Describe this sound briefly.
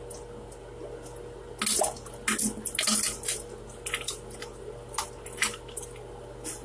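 Wet, spluttering diarrhea fart and splatter sounds in irregular bursts.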